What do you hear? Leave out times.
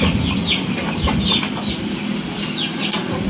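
Chickens clucking and cheeping in the background.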